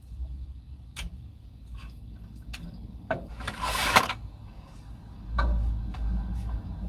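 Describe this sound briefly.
Cooking utensils clicking and scraping against a small metal saucepan as meat sauce is spooned and lifted out with tongs into an oven dish.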